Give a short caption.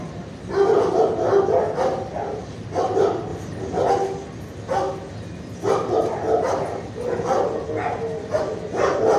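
Dogs barking in a shelter kennel block, many barks following one another and overlapping with hardly a pause.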